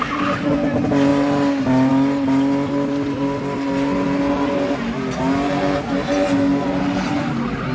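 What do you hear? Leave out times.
BMW E30 sedan spinning doughnuts: its engine is held high in the revs, steady for long stretches and dipping and rising a few times, while the rear tyres spin and squeal.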